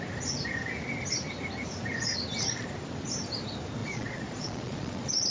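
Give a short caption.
Steady high-pitched insect drone.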